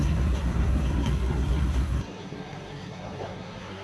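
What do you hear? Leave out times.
Narrowboat diesel engine running steadily, loud and close, with a fast, even beat.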